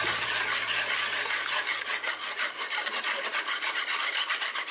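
Wire balloon whisk beating an egg, sugar, yeast and water mixture in a plastic bowl, in quick, even strokes of wires scraping the bowl and splashing the liquid, to dissolve the sugar.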